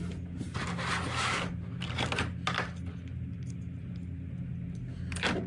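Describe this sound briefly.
Unboxing handling sounds: the paper instruction manual rustling, and hands working in a plastic packaging tray, in short bursts of crinkling and a few sharp clicks. A steady low hum runs underneath.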